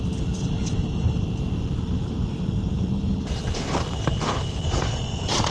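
Steady high-pitched whine from a Vexilar fish-finder flasher, over a low wind rumble. About three seconds in, crunching footsteps on snow-covered ice join in.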